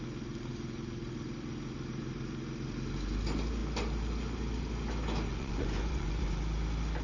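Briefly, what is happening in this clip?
Vintage diesel semi trucks running and pulling away, their engine note stepping up and down through the gears.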